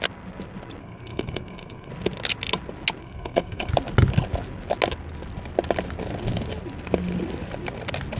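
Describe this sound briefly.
Irregular small clicks and taps of plastic and metal parts of an inkjet printer's mechanism being handled and worked loose during disassembly.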